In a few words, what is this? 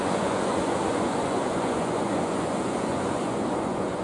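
ocean waves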